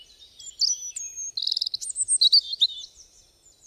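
Small birds chirping, with a quick, even trill about one and a half seconds in; the calls fade toward the end.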